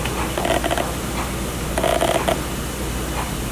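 Two faint, brief scratchy rustles of an eyeshadow brush rubbing and tapping on the eyelid, about half a second in and again near the middle, over quiet room tone.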